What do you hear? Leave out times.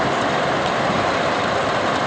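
Belt-driven exhaust fan running steadily on its newly installed quarter-horsepower electric motor, just started for the first time: an even rush of air with a faint low hum.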